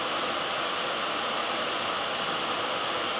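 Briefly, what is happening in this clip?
Steady, even hiss of background room noise, with no other event.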